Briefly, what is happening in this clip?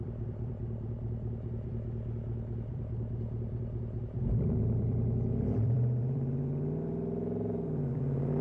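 Ram 1500's Hemi V8 exhaust through a KM high-flow sports muffler, with a deep rumble at steady low speed.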